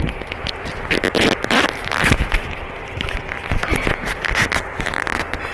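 Handling noise as a wired earphone's in-line microphone and its cable are fitted against a T-shirt collar: irregular rustling of fabric and cable with sharp knocks, the loudest a little over two seconds in.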